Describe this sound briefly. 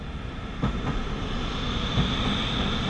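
Electric multiple-unit passenger train pulling in along the platform.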